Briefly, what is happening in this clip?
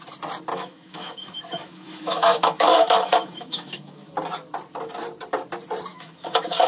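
A homemade duster on a stick brushing and scraping across a board ceiling to clear cobwebs, in irregular bursts of rustling strokes, some much louder than others.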